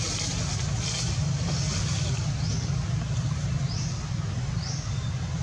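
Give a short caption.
Wind rumbling steadily on the microphone.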